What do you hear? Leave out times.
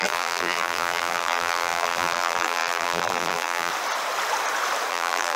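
Shallow river current running steadily over riffles, an even rushing noise.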